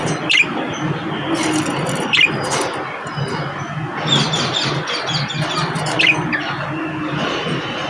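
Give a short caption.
Pet budgerigars in a wire cage.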